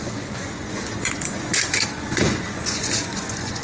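Handling noise while unpacking a lens from plastic packaging: a few sharp crackles and clicks, then a dull thump about two and a half seconds in.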